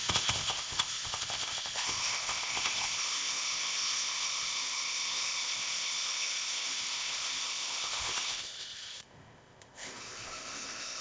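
Quick rapid clicking for about two seconds, then a steady mechanical whir with a high whine. After a short drop about nine seconds in, a Lego Technic motor and its gear train whine steadily as a tracked Lego vehicle drives.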